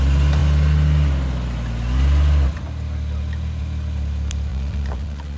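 Lifted Jeep Grand Cherokee's engine revving in two surges under load while crawling over rock, then dropping suddenly about two and a half seconds in to a steady idle.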